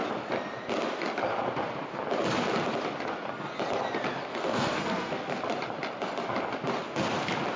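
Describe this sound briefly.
Aerial fireworks display going off in a continuous barrage: many overlapping bangs and crackles, one after another, with no pause.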